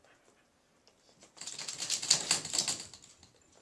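A burst of rapid clicking and scratching, about a second and a half long, from four-week-old puppies' claws scrabbling on a hard surface.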